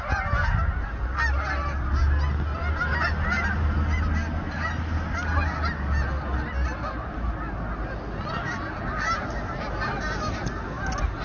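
A large migrating flock of Canada geese flying overhead in V formations, many birds honking at once in a continuous, overlapping chorus.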